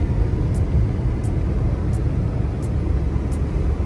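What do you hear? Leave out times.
Steady low rumble of a car driving on a snow-covered freeway, heard from inside the cabin: engine and tyre noise on the snowy road.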